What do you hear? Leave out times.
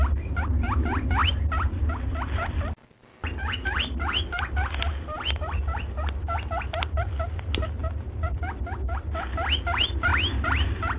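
Rapid high chirps come in repeating clusters over a steady low hum.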